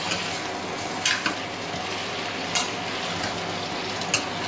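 Spiced chicken pieces sizzling as they fry in a stainless steel pot, stirred with a spatula that scrapes and knocks against the pot several times.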